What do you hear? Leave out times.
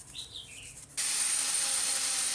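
A small brush scrubs a metal part in a pan of cleaning liquid.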